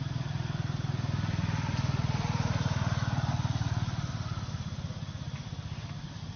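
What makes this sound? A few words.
engine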